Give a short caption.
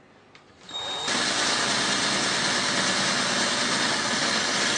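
Cordless drill boring through the sheet-steel case of a computer power supply, a harsh grinding noise.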